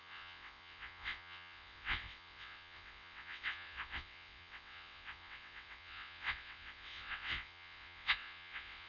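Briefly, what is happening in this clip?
A dog-pulled dryland rig rattling and knocking as it bounces over rough grass.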